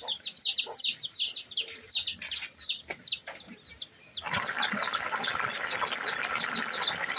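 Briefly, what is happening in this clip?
Birds chirping.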